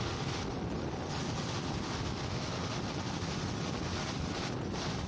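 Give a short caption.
Heavy wind noise buffeting the microphone of a Yamaha sport bike ridden at about 100 km/h, with the engine running steadily underneath.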